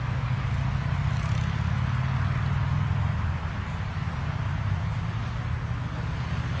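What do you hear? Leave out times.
Jet aircraft on approach to land, heard at a distance.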